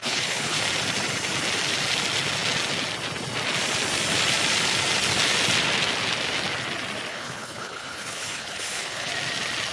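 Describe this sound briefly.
Wind rush on the microphone and tyre noise from a Segway X260 electric dirt bike riding at speed on pavement.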